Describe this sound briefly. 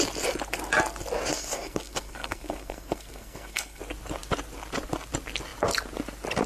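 Close-miked eating: chewing and crunching, with many sharp clicks.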